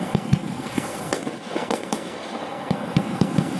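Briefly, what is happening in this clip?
Compound firework cake (Event Orange Dragon Box) firing a long, irregular string of shots.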